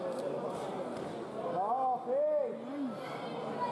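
Speech only: people chattering and shouting in a large, echoing sports hall, with a few loud shouted calls about two seconds in.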